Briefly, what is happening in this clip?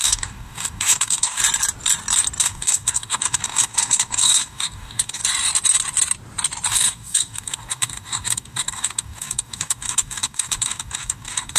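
The all-metal parts of a collapsible buck saw are scraped and clinked as they are worked out of its hollow metal handle tube, in bursts of scraping and clicks.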